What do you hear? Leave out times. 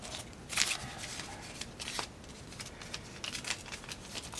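Foil baseball card pack crinkling and being torn open, with handling rustle.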